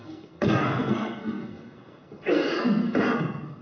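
A man coughing close to a microphone: a long cough about half a second in that trails off, then two shorter coughs near the end.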